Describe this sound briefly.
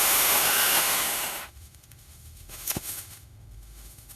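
Makita UC4041A 1800 W corded electric chainsaw running and cutting through a log.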